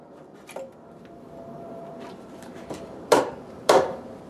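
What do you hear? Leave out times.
Wooden mallet striking the handle of a chisel driven into a fresh-cut log to chop out wood between saw cuts.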